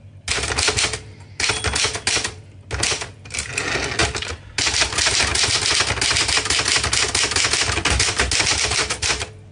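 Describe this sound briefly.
Fast typing on a 1958 Adler Special manual typewriter: a rapid run of type bars clacking onto the paper, in long bursts broken by a few brief pauses.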